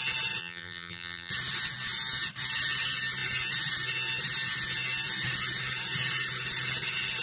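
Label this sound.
rotary tool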